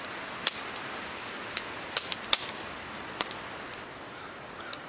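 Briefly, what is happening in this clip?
Cedar kindling fire crackling with sharp, irregular pops over steady wind noise.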